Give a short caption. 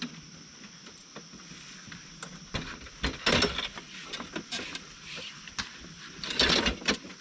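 Folding table with a plastic top and metal legs being unfolded and set upright: scattered clanks and knocks of the frame.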